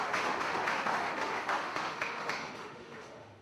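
Audience applauding, many hands clapping at once; the applause is loud at first and dies away over the last second or so.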